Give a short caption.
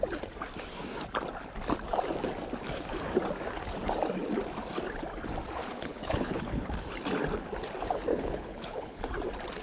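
A double-bladed kayak paddle dipping and splashing in lake water, stroke after stroke, with water sloshing around an inflatable kayak. A low wind rumble on the microphone comes and goes.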